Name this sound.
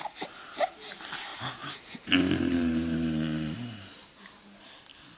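baby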